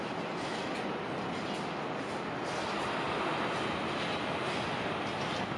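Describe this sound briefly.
Steady, even roar of downtown city noise, a dense rumble with no single event standing out.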